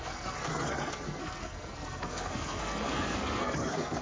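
Bulldozer at work: engine running under load with irregular crunching and scraping of dirt and stone, loudest about three to four seconds in.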